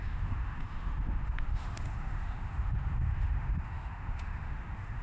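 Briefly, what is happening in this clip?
Footsteps of a person walking on grass, a steady run of soft thuds, over a constant outdoor hiss.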